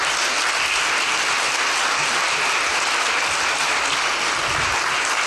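Audience applauding at an even level.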